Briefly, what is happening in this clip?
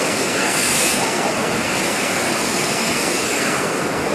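Steady rushing roar of a large fire test: a burning office workstation fed by a heptane spray burner, under a laboratory exhaust hood. A few sharp pops and cracks come through.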